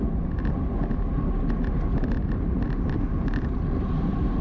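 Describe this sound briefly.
Wind and road noise from a bicycle-mounted action camera at racing speed: a loud steady rush of wind over the microphone with tyre and drivetrain noise, a faint steady whine, and scattered clicks.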